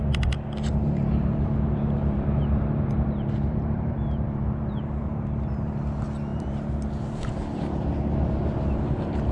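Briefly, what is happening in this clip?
A steady low mechanical hum, even in pitch throughout, with a few short splashes and clicks as a hooked trout is played at the surface and netted.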